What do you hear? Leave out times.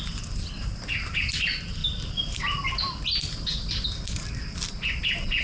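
Several birds chirping and calling in busy bursts.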